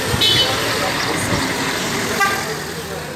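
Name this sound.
car horn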